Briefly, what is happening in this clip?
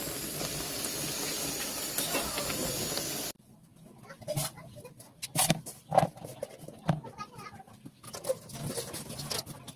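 Flatbread frying in hot oil in a steel karahi, a steady sizzle.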